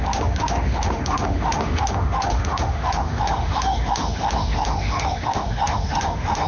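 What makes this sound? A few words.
skipping rope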